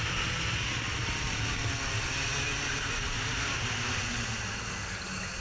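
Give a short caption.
Racing kart engines at race pace, their pitch repeatedly rising and falling as the revs climb and drop.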